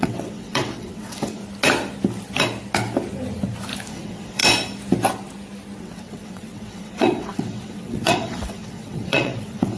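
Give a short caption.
Metal spoon stirring a thick, wet spice paste in a bowl. The spoon knocks and clinks against the bowl irregularly, more than a dozen times.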